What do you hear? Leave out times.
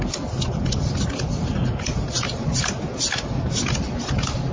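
Magic: The Gathering trading cards being handled and laid down by hand in rows, with irregular crisp card flicks, snaps and slides. A faint low hum runs underneath.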